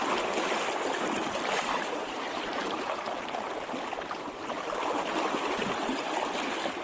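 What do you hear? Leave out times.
River current rushing over a shallow riffle: a steady noise of moving water.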